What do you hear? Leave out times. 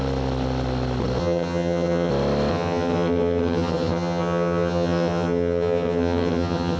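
BMW R1200GS's boxer twin engine under way, its pitch climbing under acceleration and falling off again and again, with several sudden drops as gears change or the throttle closes into bends.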